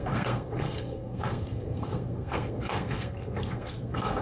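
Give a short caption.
Spatula stirring minced raw beef in a nonstick frying pan on the stove, with irregular soft taps and scrapes against the pan that come in a few short spells with quieter gaps between. The kitfo is being lightly warmed.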